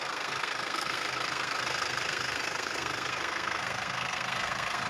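Diesel engine of an Isuzu Elf NKR minibus idling steadily with its usual clatter.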